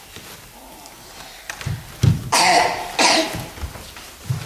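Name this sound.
cough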